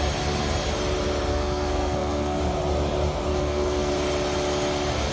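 Steady drone of running machinery with a low hum, unchanging in pitch and level.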